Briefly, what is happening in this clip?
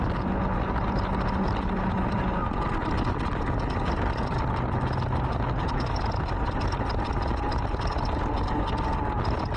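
Racing kart engine running hard, its note climbing in long sweeps several times and dropping back as the kart accelerates out of corners and lifts for the next, with a heavy low rumble of wind and vibration underneath.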